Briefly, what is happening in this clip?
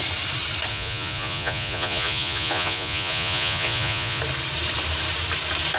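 Raw shrimp frying in hot margarine and garlic in a metal wok.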